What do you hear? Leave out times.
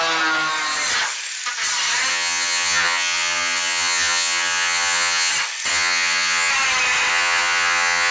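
Angle grinder with a cut-off wheel cutting through thin sheet metal: a loud, high whine whose pitch sags and recovers as the disc bites.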